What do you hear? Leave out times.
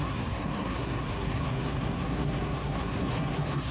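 Homemade sawmill bandsaw running under a steady machine hum while ripping a teak plank lengthwise, the high hiss of the cut dropping out briefly a few times.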